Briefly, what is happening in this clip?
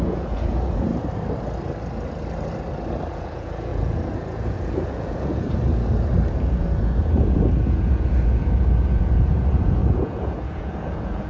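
Wind buffeting the microphone and water rushing along the hull of a small sailboat under way in choppy water.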